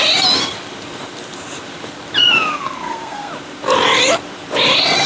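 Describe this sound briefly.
British shorthair cats mewing.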